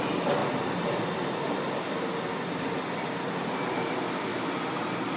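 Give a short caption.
São Paulo Metro Line 1 train pulling into the platform: wheels rumbling and clacking over the rails with a thin whine.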